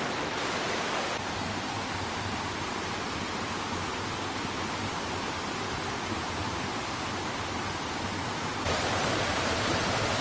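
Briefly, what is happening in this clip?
Waterfall and rocky creek rushing in a steady wash of water noise, running fast after heavy rain.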